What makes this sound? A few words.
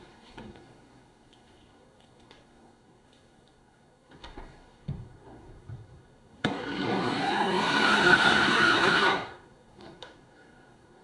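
electric drill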